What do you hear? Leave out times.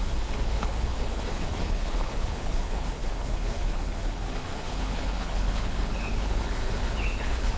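Car driving slowly on a rough, broken back road: steady low rumble of engine and tyres.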